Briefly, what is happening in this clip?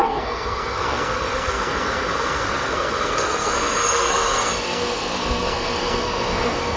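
Abrasive chop saw starts suddenly and cuts through metal pipe, a steady loud whir with a harsh, high grinding edge.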